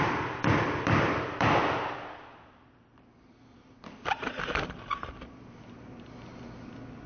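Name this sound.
hammer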